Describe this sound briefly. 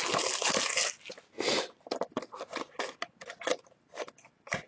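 Packaging being torn open on a trading card box.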